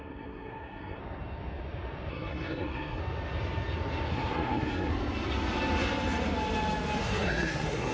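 Boeing 787 Dreamliner's twin jet engines at takeoff power as it climbs out overhead, the roar building steadily louder. A high whine in the engine noise slides slowly down in pitch in the second half as the jet passes.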